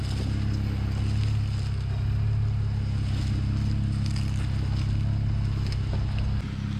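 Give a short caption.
Jeep Wrangler JL Sport running at low revs as it crawls over a deep rut, its tires crunching and scraping on rocks and gravel.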